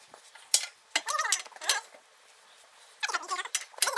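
Short metal clinks of tools on the bale spike's tine and nut as it is tightened, with a sharp clink about three-quarters of a second in and voices in between.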